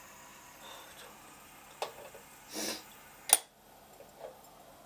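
Tableware clinking and knocking a few times over a low room hum, with a short rustle in between; a sharp clink about three and a half seconds in is the loudest.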